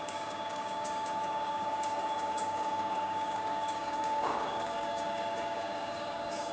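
Drive machine of a 1974 kitchen elevator running with a steady whining hum, with scattered light clicks and a brief louder rasp about four and a half seconds in.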